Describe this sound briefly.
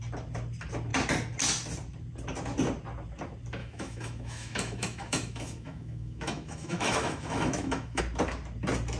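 Rear-window trim molding of a 1981 Corvette being pressed by hand onto its retaining clips around the glass: a few sharp snaps and knocks.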